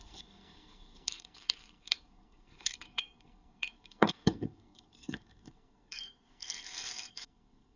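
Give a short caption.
Scattered light clinks and taps of a steel knife blank, ground from an old file, and small tools handled on a workbench.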